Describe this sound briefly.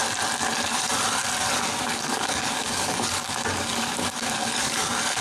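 Aloe vera halwa sizzling in ghee in a saucepan while a wooden spatula stirs and scrapes it, with many small crackles and clicks through a steady hiss. It is being roasted in ghee after the sugar's water has dried off.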